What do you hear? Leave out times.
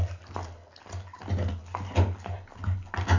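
Pit bull chewing and crunching a raw lamb backbone close to the microphone: fast, irregular wet bites and bone cracks, with a low rumble coming and going underneath.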